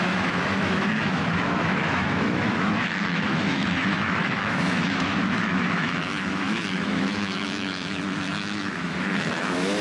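Motocross bike engines revving on the track, several overlapping, with the pitch rising and falling as riders work the throttle; one swells and drops away near the end.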